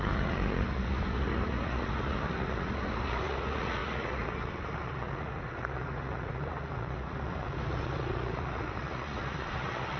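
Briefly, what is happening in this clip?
Steady traffic noise on a wet road, tyres hissing on the pavement under a low rumble, with wind on the microphone.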